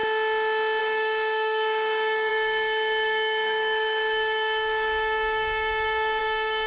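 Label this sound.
siren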